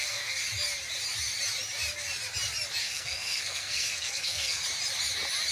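A flock of small birds chirping continuously, many short overlapping chirps, with soft footsteps on dry ground about every two-thirds of a second.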